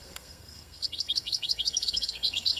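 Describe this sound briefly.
European goldfinch singing.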